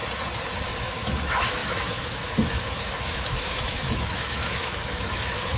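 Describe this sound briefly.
Sliced onions sizzling in hot oil in a pot, fried to golden brown, with a steady frying hiss as a spatula stirs them.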